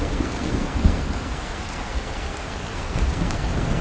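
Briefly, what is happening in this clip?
Steady rain falling on pavement and rooftops.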